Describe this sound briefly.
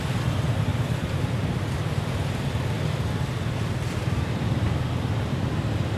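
Steady low rumbling noise.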